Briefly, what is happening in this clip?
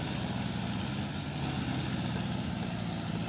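Diesel tractor engines running hard under heavy load, their pitch wavering up and down as a chain of tractors tows a Farmtrac 60 out of deep mud.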